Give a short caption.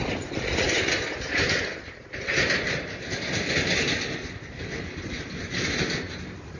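Steady engine noise of farm machinery at work, with a combine harvester cutting wheat, dominated by a continuous low rumble.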